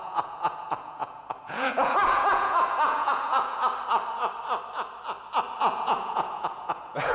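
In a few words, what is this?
laughter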